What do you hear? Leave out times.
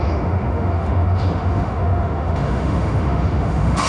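Garbage truck's engine running steadily.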